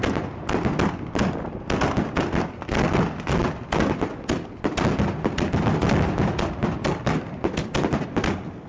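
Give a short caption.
Fireworks finale: 3-inch aerial shells fired from mortar tubes in a rapid, dense barrage of launches and bursts.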